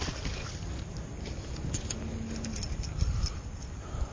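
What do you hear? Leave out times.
Small sharp metallic clicks and rattles of fishing tackle being handled, a baitcasting reel and lure, coming in two clusters.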